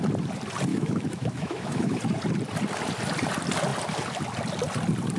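Small waves lapping and washing over the stones at a rocky lakeshore, with wind buffeting the microphone.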